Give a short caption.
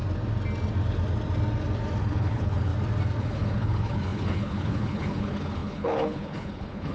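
Freight train's diesel locomotives running past with a heavy low engine rumble.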